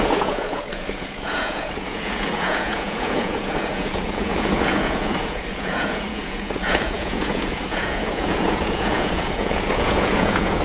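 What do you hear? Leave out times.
Mountain bike rolling down a rough dirt trail: tyre noise and a steady rumble, with scattered knocks and rattles from the bike and wind buffeting the microphone.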